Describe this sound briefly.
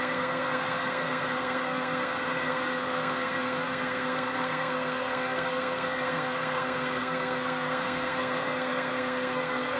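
Cleanblend 1800-watt commercial blender's motor running at a steady high speed, blending a jar of soup: a constant whirring hum with a steady whine.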